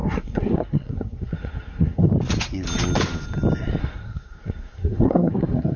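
A bright metallic ding, struck a few times about two and a half seconds in, its ringing tone lingering for about two seconds. Under it, wind buffets the microphone with rumbling and handling rustle.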